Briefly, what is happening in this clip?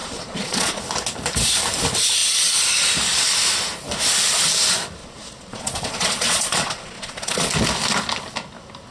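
Packaging being handled.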